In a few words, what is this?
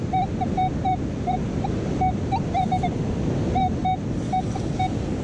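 metal detector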